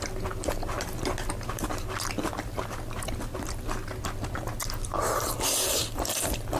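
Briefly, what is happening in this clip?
Close-miked chewing and biting on a mouthful of tomato spaghetti.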